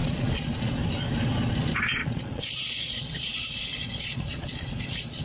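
Chopped tomato, onion and green chillies sizzling in hot olive oil in a clay pot while a wooden spoon stirs and scrapes through them. The sizzle grows louder about two seconds in, just after a brief high squeak.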